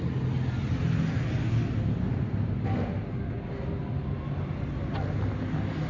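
Steady low rumble of a running motor vehicle engine in street traffic, with a couple of faint clicks about three and five seconds in.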